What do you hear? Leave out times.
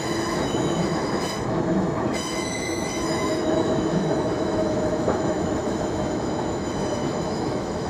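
Electric multiple-unit passenger trains running at low speed through the station.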